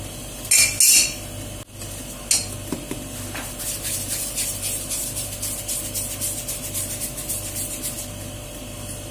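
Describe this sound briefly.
A metal dough scraper chops soft dough into portions on a wooden board.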